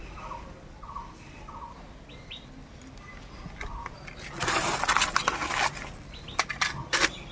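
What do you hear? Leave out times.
Dry coconut husk, twigs and paper rustling and crackling as a wood fire is lit and fed in a clay mud stove.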